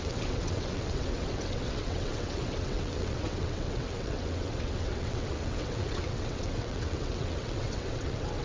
Wind in Pines with Snow and ice Falling from Trees Figuried
breeze, ice, pine, pines, snow, Trees, wind, windy